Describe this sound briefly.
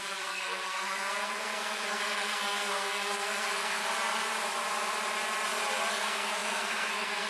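Multirotor camera drone in flight, its propellers giving a steady buzzing hum made of several tones whose pitch wavers as the motors speed up and slow down.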